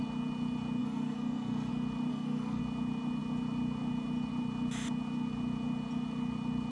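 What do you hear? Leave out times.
Shapeoko 3 stepper motors driving an axis slowly during a touch-probe move.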